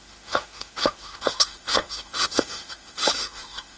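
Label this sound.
food chopping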